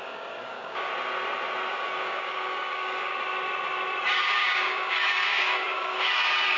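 HO scale model diesel locomotives running along the layout track: a steady mechanical whirring of motors, gears and wheels that grows louder about half a second in. Near the end come three short, louder bursts, each under a second long.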